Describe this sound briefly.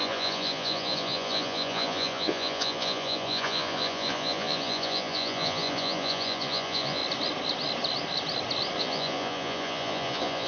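Shallow stream water flowing steadily over the stream bed.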